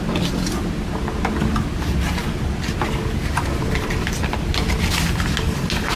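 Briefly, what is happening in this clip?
Paper instruction leaflet and card packaging being handled and unfolded.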